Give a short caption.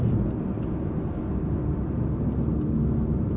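Steady low rumble of a car's engine and road noise heard inside the cabin while driving, with a person's voice over it.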